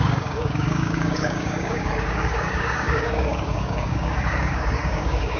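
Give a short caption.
Wind buffeting the microphone and road and engine noise from riding along a rough road among motorbike traffic.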